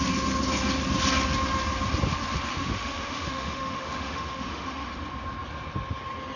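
Loaded coal train rolling away: the rumble and clatter of the cars on the rails fading steadily, with a steady high squeal from the wheels that sinks slowly in pitch as it recedes.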